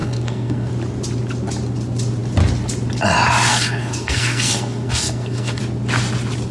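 Small objects being handled on a work table: a knock about two and a half seconds in, a short rustle just after, then a few light clicks, over a steady low hum.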